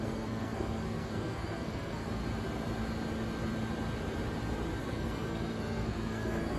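New York City Subway (A) train car standing at a station platform, its air-conditioning and onboard equipment running as a steady hum with a low tone.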